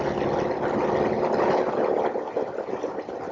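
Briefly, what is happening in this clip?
Cessna 172's four-cylinder piston engine and propeller running at about 2,100–2,250 rpm for a propeller-balancing run-up, heard from inside the cabin.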